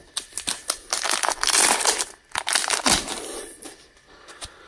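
Wixoss booster pack wrapper being torn open and crinkled, loudest about two seconds in, then a few faint ticks as the cards are handled.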